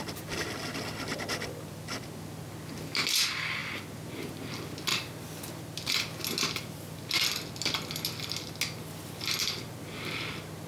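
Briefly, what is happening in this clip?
Steel two-row self-aligning ball bearing being handled, giving scattered metallic clicks, clinks and light scraping as the rings, balls and cage move against each other.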